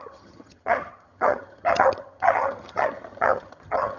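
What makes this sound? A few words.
dog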